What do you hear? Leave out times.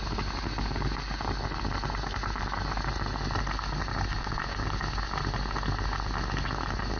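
Aluminium stovetop moka pot brewing on a gas flame, coffee gurgling and sputtering up through the spout into the upper chamber with a dense, steady crackle.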